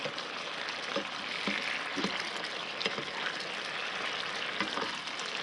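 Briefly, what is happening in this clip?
Fish fillets simmering in a bubbling sauce in a nonstick frying pan, sizzling steadily while a spatula stirs and knocks against the pan.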